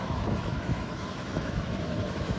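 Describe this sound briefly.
Steam locomotive approaching under power, its running sound growing steadily louder as it draws near.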